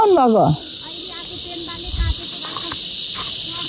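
Insects keep up a steady, high-pitched buzzing drone in the forest. A person's voice calls out during the first second, its pitch falling.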